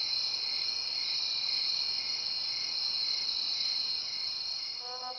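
Crickets chirping in a steady, continuous high trill over a low background hum. Near the end the trill cuts off as held brass notes come in.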